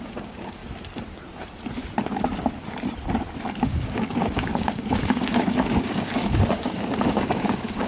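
Child's pull-along wagon rolling over a bumpy dirt and gravel path, its wheels and body rattling and clattering in an irregular run of knocks, with footsteps alongside.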